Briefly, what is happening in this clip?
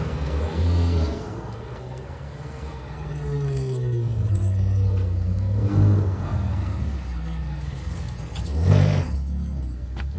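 Ferrari 488 twin-turbo V8 engines pulling past one after another at low speed. The revs rise and fall several times through the gear changes.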